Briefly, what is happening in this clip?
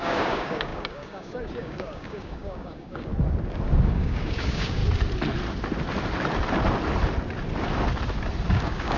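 Wind buffeting the microphone of a helmet-mounted camera, mixed with skis sliding and scraping over snow on a downhill run.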